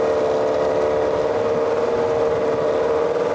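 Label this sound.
outboard motor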